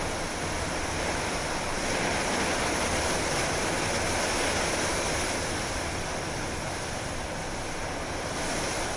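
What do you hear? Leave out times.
Hurricane wind gusting, rushing through palm fronds and buffeting the microphone.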